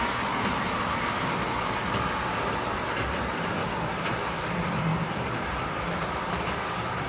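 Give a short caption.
On30-scale model train running along its track: the steady whir of the locomotive's small motor and the rolling wheels, with a few light clicks along the way.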